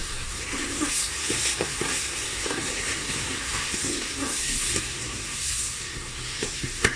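Onion-tomato masala with a little water just added, sizzling and bubbling in hot oil in a pressure cooker pot, a steady hiss. A short knock comes just after the start and a few sharp clicks come near the end.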